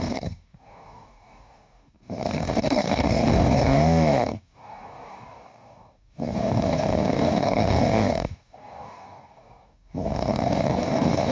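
Cat snoring loudly in its sleep: four long, noisy snores of about two seconds each, roughly every four seconds, with softer breaths between them.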